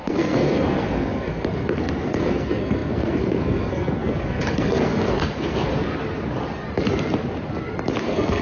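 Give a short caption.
Fireworks and firecrackers going off all over the city.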